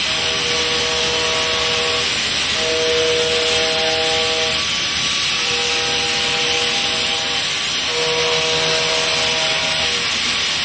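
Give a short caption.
Indexable-insert milling cutter cutting steel in a vertical mill, with a loud steady hiss.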